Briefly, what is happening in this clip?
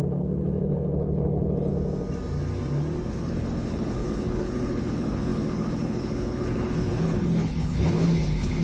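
Hyundai Genesis Turbo race car's engine running at low, fairly steady revs, heard from on board.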